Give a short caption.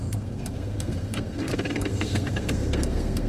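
Motorhome on a Fiat base driving along.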